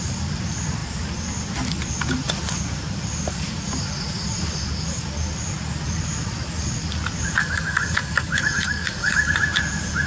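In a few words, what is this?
insects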